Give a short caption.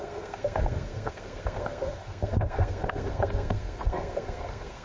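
Muffled underwater sound picked up by a submerged camera.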